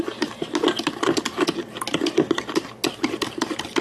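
Metal spoon stirring in a plastic cup, clicking and scraping against the sides in a fast, uneven run of light clicks.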